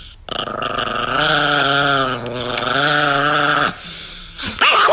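Chihuahua growling in one long, slightly wavering growl of about three seconds. Just before the end a louder person's voice cuts in.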